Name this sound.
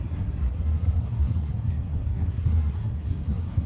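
freight train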